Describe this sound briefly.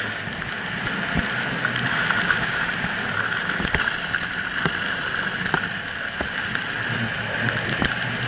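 A snowboard sliding and scraping over fresh snow on a downhill run, a continuous hiss that swells and fades as the rider turns, mixed with wind rushing past the pole-mounted action camera.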